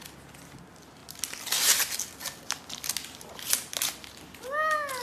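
Paper crinkling and tearing in irregular bursts as a gift's wrapping is pulled off by hand.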